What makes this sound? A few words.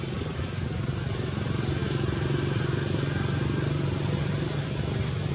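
vehicle engine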